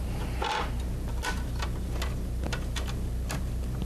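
Light clicks and knocks of a SeeMeCNC heated bed being turned and settled by hand on a Rostock Max v3.2 delta printer's base: a louder knock under a second in, a sharp click at about one and a half seconds and a faint one near the end, over a steady low hum.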